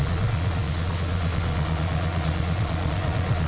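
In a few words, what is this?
locomotive engine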